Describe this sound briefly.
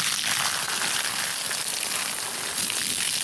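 Garden hose spraying water onto a gardenia bush and the soil at its base, a steady hiss of spray and splashing.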